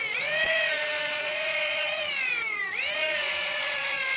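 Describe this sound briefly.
Small DC motor of a homemade mini grinder running at high speed with a tiny grinding disc on its shaft, giving a high whine, while a steel needle is held against the spinning disc.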